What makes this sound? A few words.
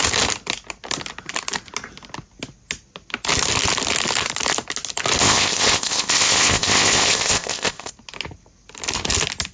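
plastic bag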